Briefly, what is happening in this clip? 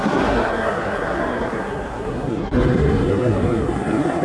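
Wind blowing across the microphone over surf breaking on a shingle beach, a steady noise that jumps louder and quieter abruptly a few times.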